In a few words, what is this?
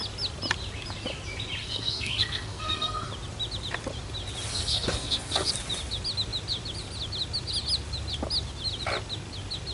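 chickens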